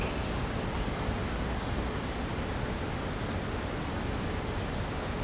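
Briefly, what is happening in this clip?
Steady outdoor background hiss.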